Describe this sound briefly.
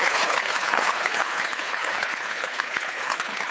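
Audience applause breaking out and holding steady, dense and loud, after a solo acoustic guitar piece.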